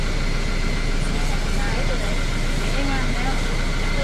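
Steady low hum of an engine running at idle, even throughout, under faint voices.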